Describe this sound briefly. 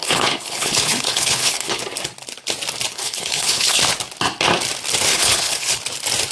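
Clear plastic gift wrap around a bouquet crinkling and crackling unevenly as it is handled and pulled at, to get it off.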